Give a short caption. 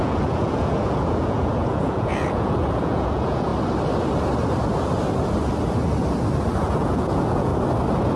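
Ocean surf washing steadily on the beach, with a few faint bird calls over it.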